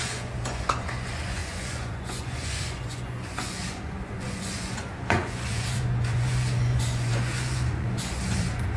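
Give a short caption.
A folded cotton cloth rubbing and pressing a half-cooked khakra against a hot tawa, a scratchy, uneven sound, over a steady low hum.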